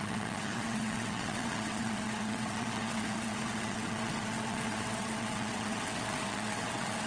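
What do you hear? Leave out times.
Sakpattana KM AMT corn combine harvester running steadily while harvesting: an even engine drone with a constant hum and a faint whine that wavers slightly in pitch.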